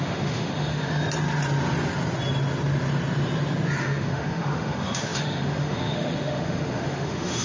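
Steady room background with a low hum and a few faint, sharp clicks, with a short burst of noise near the end.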